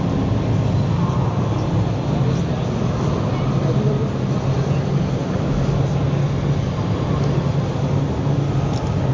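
Busy motor-show hall ambience: steady crowd chatter over a low hum.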